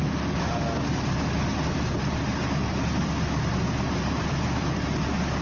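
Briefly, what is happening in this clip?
Refrigeration condensing unit running: the newly replaced compressor humming steadily together with the condenser fan, an even drone that holds level throughout.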